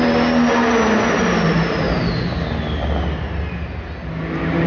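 Engine of a pulling truck or tractor running hard, dropping in pitch about a second in and fading, then swelling again near the end. Over it a high whistle rises and then slowly falls away.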